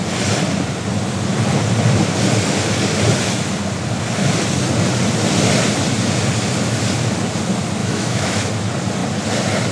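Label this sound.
bow wave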